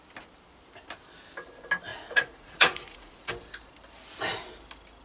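Scattered, irregularly spaced light clicks and a few sharper knocks as the drive pulley of a homemade wood lathe is turned and handled by hand; no motor is running.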